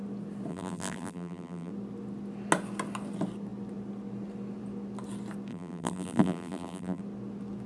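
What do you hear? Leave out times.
A utensil scraping and tapping against a stainless steel mixing bowl as whipped cream is folded into a thick chocolate mixture, in a few scattered short clicks. A steady low hum runs underneath.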